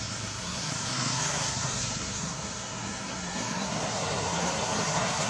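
Passing road traffic, a continuous rush of tyres and engines that swells about half a second in, eases, then builds again over the last couple of seconds.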